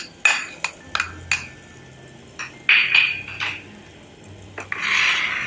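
A spoon clinking and tapping against a bowl and pot several times in quick strokes, each with a short ring, as ingredients are knocked into a pot of boiling water. Near the end there is a brief rush of noise and then a knock.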